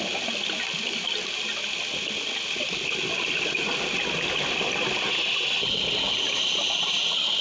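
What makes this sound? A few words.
scuba bubbles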